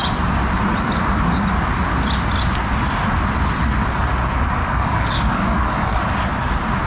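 Small birds chirping in short, high notes scattered throughout, over a steady low rumble.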